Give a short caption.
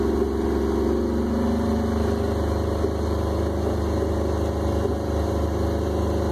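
Electric winch on a pickup truck, running under heavy load to drag a stuck vehicle out of mud, with the truck's engine running.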